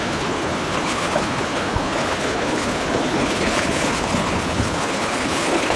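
Broken river ice drifting downstream during the spring ice break-up: a steady rushing of floes and water grinding past, with a few faint knocks of ice on ice.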